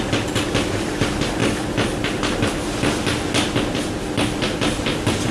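Chalk writing on a blackboard: a quick, irregular run of taps and short scratches, several a second.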